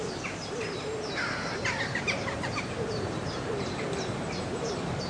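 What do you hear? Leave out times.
Several songbirds chirping and singing.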